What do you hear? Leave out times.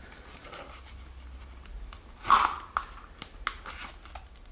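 Handling noise from a cardboard watch box and a knife blade working at the plastic cable tie that holds the watch in the box: scattered clicks, scrapes and rustles.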